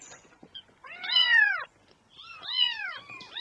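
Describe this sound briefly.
Kittens meowing over and over, short calls that rise and fall in pitch.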